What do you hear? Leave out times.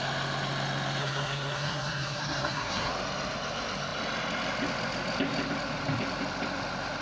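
Hyundai wheeled excavator's diesel engine running steadily as the machine digs sand and swings to dump it into a tractor trolley.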